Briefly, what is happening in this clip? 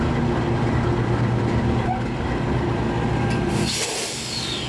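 GE C44-9W diesel locomotive with its 16-cylinder engine idling steadily.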